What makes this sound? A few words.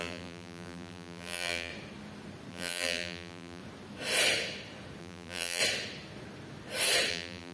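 breathing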